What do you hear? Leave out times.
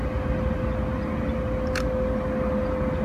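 Distant SS4 electric locomotive approaching along the track: a steady low rumble with a steady hum.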